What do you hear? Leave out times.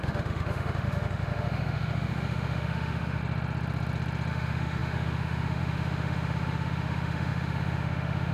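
Wood-Mizer LX150 band sawmill's engine running under load while the blade saws a board off a hardwood log.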